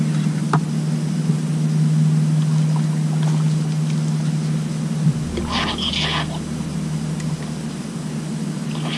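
Bow-mounted electric trolling motor humming steadily, with a deeper hum joining about halfway through. A short rustling burst comes a little after that.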